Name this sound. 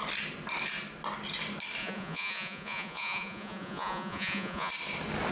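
spoon and bowl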